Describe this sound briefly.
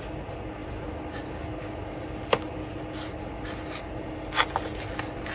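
Patterned scrapbook paper rustling and crinkling as it is handled and folded by hand, with a few sharp crackles. A faint steady hum runs underneath.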